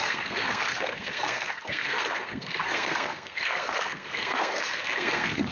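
Feet wading through shallow lake water, each step making a swishing splash at a steady pace of about one a second.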